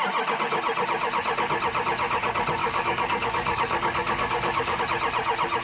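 Ford 6.0 Power Stroke V8 diesel turning over on its starter, jumped straight from the battery so it cranks without starting. It starts abruptly and keeps an even, regular rhythm with no dips, which the owner takes as a sign that cylinder compression is consistent and that there is no base engine problem.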